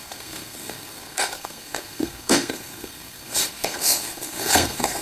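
Cardboard phone box being handled: the white inner box slid out of its sleeve, with a few scattered taps and short scrapes, the sharpest about two and a half seconds in and again near the end.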